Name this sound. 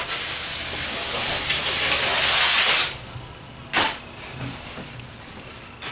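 spray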